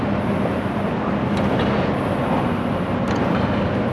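Steady room noise of a large hall: an even hiss and low hum with no voices, broken by a few faint clicks about one and a half seconds in and again past three seconds.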